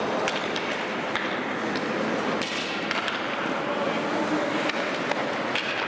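Ice rink sounds: skate blades and runners scraping across the ice, with frequent sharp clicks of hockey sticks and pucks striking the ice.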